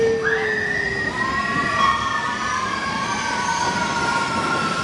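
Mine-train roller coaster rolling on its track with its wheels squealing: several high tones start right away and about half a second in, then slide slowly downward over the rumble of the train.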